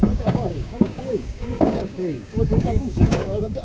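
Several men's voices talking over one another, with two sharp knocks partway through.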